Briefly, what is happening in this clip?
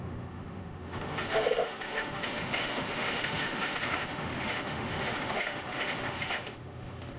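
Self-serve soda fountain dispensing into a paper cup.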